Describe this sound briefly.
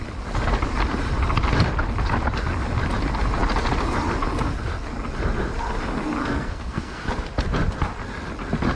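Mountain bike ridden down a dirt trail: tyres rumbling over the ground and the bike rattling continuously over bumps.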